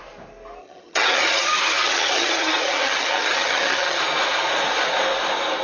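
A loud, steady hiss of rushing air starts suddenly about a second in, holds for about five seconds and tails off near the end.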